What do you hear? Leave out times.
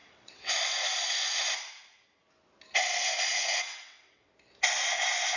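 Compressed-air blow gun blowing dirt off the spark plugs down in their wells.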